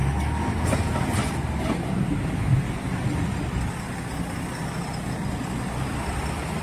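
Twelve-wheel truck on the move: engine running steadily with road noise, and a couple of short knocks about a second in.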